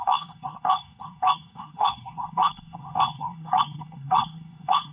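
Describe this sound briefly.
Watercock calls.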